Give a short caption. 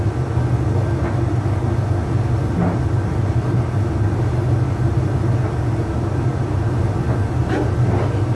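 Arçelik 3886KT heat-pump tumble dryer running mid-cycle: a steady low hum from its drum, fan and compressor, with a few faint taps from the tumbling laundry.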